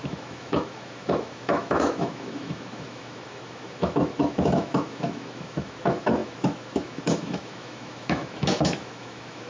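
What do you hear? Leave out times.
Pinking shears cutting through lace: a run of sharp metal snips in irregular clusters with short pauses between them.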